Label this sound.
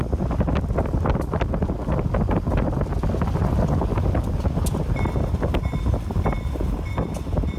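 freight train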